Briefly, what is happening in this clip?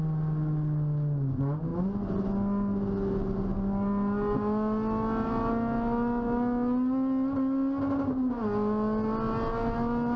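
Toyota Celica T-Sport's 1.8-litre VVTL-i four-cylinder (2ZZ-GE) heard from inside the stripped cabin, driven hard on track.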